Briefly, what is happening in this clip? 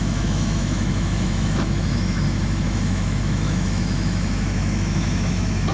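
JCB 4CX backhoe loader's diesel engine running steadily while the backhoe arm swings and reaches out under hydraulic power.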